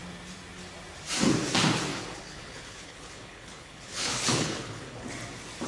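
A martial artist moving through a Xingyi form: heavy stepping thuds with the swish of clothing, two in quick succession about one and a half seconds in, and another pair about four seconds in.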